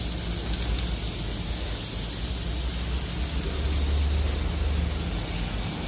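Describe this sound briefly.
Steady running noise and hiss of an automatic side labeling machine and its conveyor.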